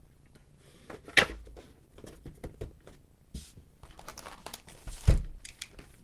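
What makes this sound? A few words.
card pack wrapper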